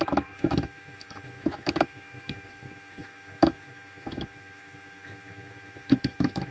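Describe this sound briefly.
Computer keyboard typing in irregular bursts of keystrokes, with a steady electrical hum underneath.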